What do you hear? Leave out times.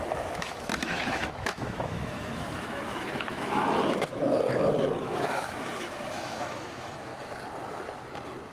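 Skateboard wheels rolling on concrete as a skater rides ramps and ledges, with repeated sharp clacks of the board popping and landing scattered throughout.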